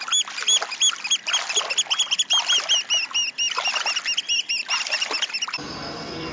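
Many small birds chirping: quick, repeated high arched notes that overlap. They cut off about five and a half seconds in, giving way to a low, steady background noise.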